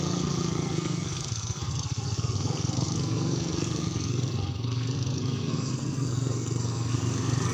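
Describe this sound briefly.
Small motorcycle engines running at low speed while riding through deep mud, a steady engine note.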